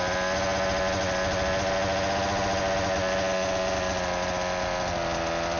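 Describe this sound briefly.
RCMAX 90cc two-stroke petrol engine in an HPI Baja RC car running loudly and steadily, heard close up from a camera mounted on the car.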